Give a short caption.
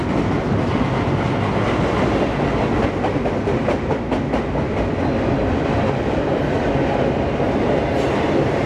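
Freight train of double-stack container well cars rolling past at speed: a loud, steady rumble of steel wheels on rail, with rapid clicking and clacking over the rail joints.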